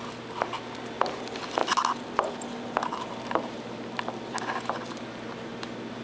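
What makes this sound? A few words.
footsteps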